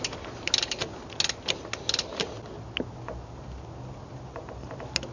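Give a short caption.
Ratcheting clicks of a torque wrench tightening an alternator mounting bolt to 37 ft-lb. The clicks come in runs, one stroke after another.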